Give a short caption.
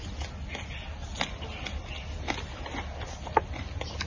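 A man chewing a mouthful of spicy frog dish.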